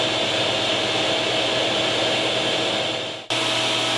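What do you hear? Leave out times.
Electric air blower running steadily, a rushing noise with a steady motor whine in it, as used to force air into a backyard charcoal furnace for melting aluminium.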